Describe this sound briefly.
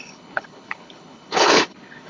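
Wooden stir stick scraping thick metallic paste out of a jar and against a plastic tub.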